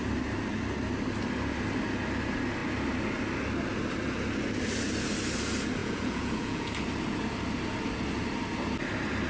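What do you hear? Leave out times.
A steady low machine rumble.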